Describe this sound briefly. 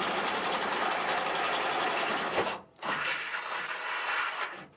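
Cordless drill with a twist bit boring through the steel floor of a pickup bed.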